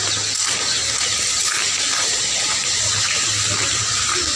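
Outdoor field ambience: a steady low hiss with a few soft knocks from footsteps along a dirt path, and faint bird chirps.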